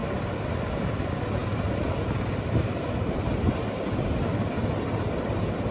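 Diesel farm tractor engine running steadily, with the wash of surf behind it and a few brief thumps of wind on the microphone.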